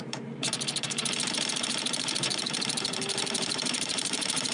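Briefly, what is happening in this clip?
Ratchet wrench clicking as the transmission mounting bolts are turned: scattered clicks.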